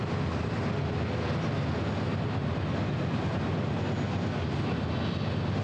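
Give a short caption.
Freight train of autorack cars rolling past: a loud, steady rumble and clatter of steel wheels on rail.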